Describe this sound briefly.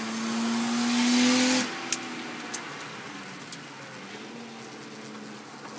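RB25DET-swapped Nissan 200SX (S13) engine heard from inside the cabin.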